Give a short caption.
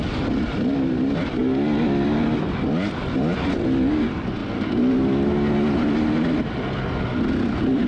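2018 Husqvarna TX300 two-stroke enduro bike with a Keihin carburettor, ridden hard: the engine's pitch rises and falls over and over as the throttle is opened and closed.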